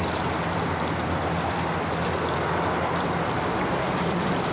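An engine running steadily with a low hum.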